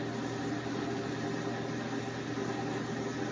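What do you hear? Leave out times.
Water from a garden hose splashing onto rice chaff inside a copper coating pan as the chaff is soaked, over the steady hum of the pan's drive motor.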